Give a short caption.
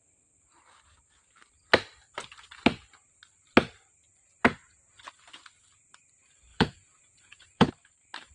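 A short, heavy parang (machete) chopping into the trunk of a small weed tree.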